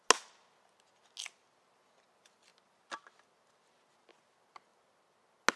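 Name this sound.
tool strikes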